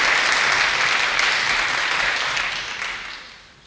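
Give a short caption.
Audience applauding in a large hall.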